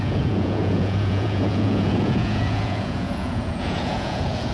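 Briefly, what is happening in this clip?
Caterpillar wheel loader's diesel engine running and revving as it digs and loads, with a faint high whine rising and falling.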